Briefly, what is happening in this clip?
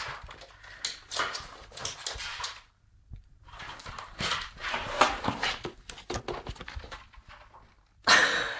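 A cat scrabbling and squeezing into a cardboard box through a small hole, its body scraping and rustling against the cardboard in repeated noisy bursts with short pauses.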